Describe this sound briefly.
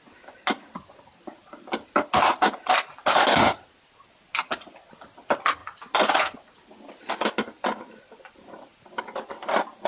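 Plastic treat-dispensing puzzle feeder rattling and clattering as a puppy works at it to get treats out. The clatter comes in repeated bursts of quick clicks with short quiet pauses between them.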